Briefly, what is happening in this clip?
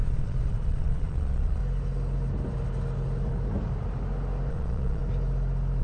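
Tractor engine running steadily under way, a loud, even low drone.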